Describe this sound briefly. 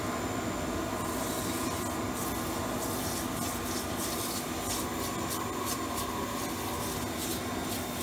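Pressure washer spraying a steady, loud jet of water through a rosebud-torch-heated mono-tube boiler steam attachment.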